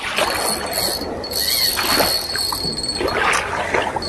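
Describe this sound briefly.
Small waves washing against the rocks of a groyne in repeated surges.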